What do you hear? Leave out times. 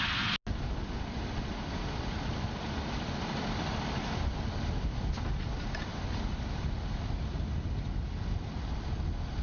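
Fendt Vario 820 TMS tractor's six-cylinder diesel engine running steadily with a heavy low rumble.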